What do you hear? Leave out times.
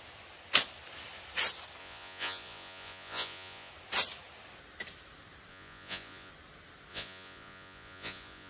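Machete chopping through ferns and undergrowth.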